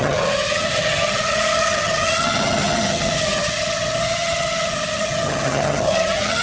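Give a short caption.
5-inch FPV quadcopter on a 6S battery in flight.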